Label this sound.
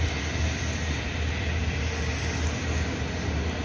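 train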